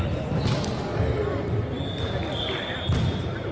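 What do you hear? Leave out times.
Indoor volleyball in an echoing sports hall: athletic shoes squeak briefly and often on the wooden court. The ball thuds as it is bounced and hit, and players call out to each other.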